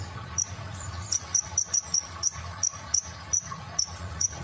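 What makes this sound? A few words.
sunbird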